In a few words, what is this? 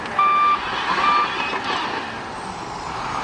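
backup alarm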